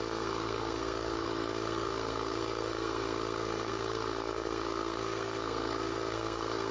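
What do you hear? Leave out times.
Small 12-volt piston air compressor built into a portable jump starter, running steadily as it pumps up a car tire through a hose screwed onto the valve. It makes a constant motor drone.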